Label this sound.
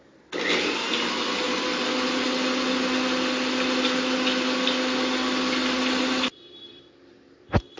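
mixer grinder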